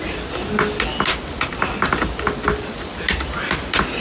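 Scattered light clicks and taps, about ten of them at an uneven pace, as fingers press and work along the top edge of an HP Chromebook's display lid; one click a little over a second in is clearly louder than the rest.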